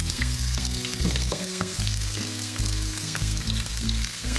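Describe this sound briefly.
Chopped onion and green chillies sizzling steadily as they fry in hot oil in a frying pan, stirred with a spatula.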